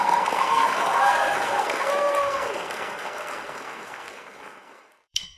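Crowd cheering and applauding, with a few shouts or whistles on top, fading out gradually over about five seconds. Near the end, two short sharp struck notes sound about half a second apart.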